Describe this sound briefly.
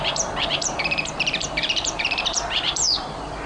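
Morning songbirds singing.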